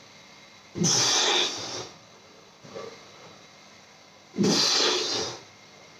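A man exhaling hard through the mouth twice, about three and a half seconds apart, each breath about a second long, with faint breaths in between. This is the paced breathing of someone working through repetitions of a core exercise.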